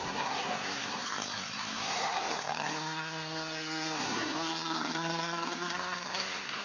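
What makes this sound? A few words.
racing car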